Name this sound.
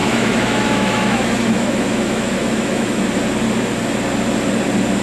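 fan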